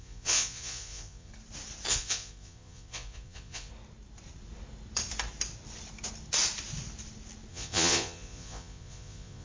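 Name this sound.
gunshots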